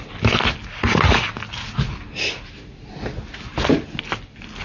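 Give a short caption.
Spoon stirring thick corn casserole batter in a disposable aluminium foil pan: irregular scrapes and clicks of the spoon against the thin foil.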